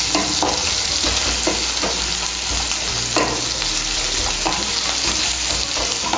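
Sliced onions sizzling in hot oil in a coated kadai as they fry toward browning, stirred with a spatula that scrapes and knocks against the pan every half second to a second.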